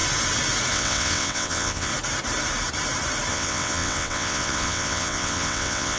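Pink noise test signal playing steadily through the car's front Kicker KS component speakers, powered directly by the Kenwood head unit: an even, unchanging hiss. A few faint clicks come about one and a half to two and a half seconds in.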